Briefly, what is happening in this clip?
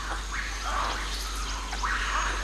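Forest animal calls.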